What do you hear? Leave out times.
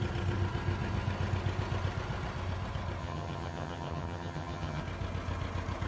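John Deere 520 tractor's two-cylinder engine running steadily at low speed, an even, rapid chain of firing pulses.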